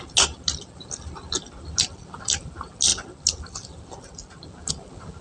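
Close-up mouth sounds of a person chewing a piece of sweet-and-sour chicken: short wet smacks and clicks about twice a second.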